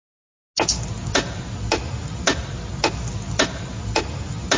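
Layered foley click sample, a guitar-pick click stacked with a clock tick, with the second click of each pair pitched up or down so that together they make a clock-like ticking. Eight sharp ticks at about two a second, starting about a second in.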